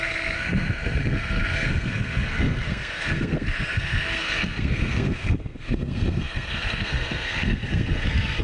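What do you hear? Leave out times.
Radio-controlled Wedico Cat 966 model wheel loader's hydraulic pump and drive motors whining steadily as it pushes snow, with gusty wind buffeting the microphone.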